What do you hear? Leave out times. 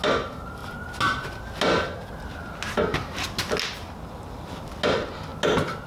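Sharp metal clanks and knocks, a dozen or more with a short ring, as a Honda Gold Wing GL1100's exhaust header pipe and chrome muffler are handled and fitted together. Faint squeals that rise and fall come in between them.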